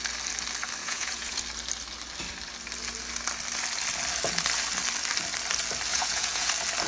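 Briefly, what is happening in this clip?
Asparagus spears sizzling in hot olive oil and garlic in a frying pan on fairly high heat.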